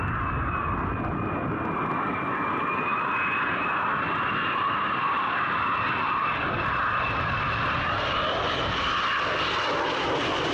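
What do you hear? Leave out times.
F-22 Raptor's twin turbofan engines on landing approach: a high, wavering howling whine over a jet rush.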